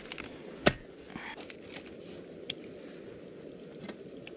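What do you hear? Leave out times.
A knife cutting and pulling apart a head of cabbage on a wooden cutting board: light crisp clicks and leaf snaps.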